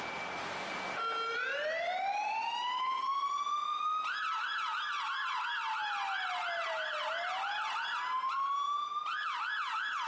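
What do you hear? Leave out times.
Sirens of Mercedes-Benz Atego fire engines turning out on a call.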